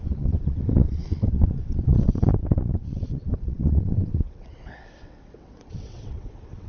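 Wind buffeting the camera microphone: a loud, gusty low rumble that drops off abruptly about halfway through to a much quieter steady hiss.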